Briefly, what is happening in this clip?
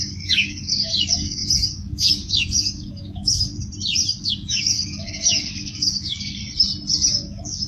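Small birds chirping over and over in quick, high, short calls.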